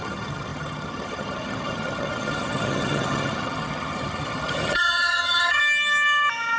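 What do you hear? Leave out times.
Ambulance siren: a Mercedes-Benz Sprinter ambulance pulls out with its engine running.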